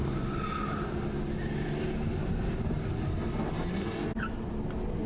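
Car engines running hard with short tyre squeals as cars drift sideways through a bend. The sound breaks off abruptly a little after four seconds and carries on.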